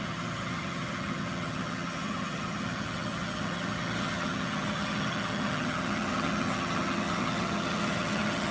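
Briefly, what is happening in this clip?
170 hp Allis-Chalmers 8070 tractor's turbocharged six-cylinder diesel running steadily under load while pulling a planter.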